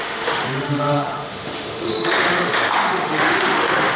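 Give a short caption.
Table tennis ball being struck by rubber-faced bats and bouncing on the table in rallies, a string of sharp light pings and clicks.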